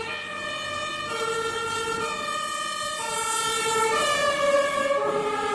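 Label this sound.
fire truck siren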